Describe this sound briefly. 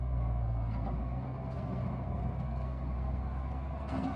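Bobcat T200 compact track loader running with a steady low engine drone.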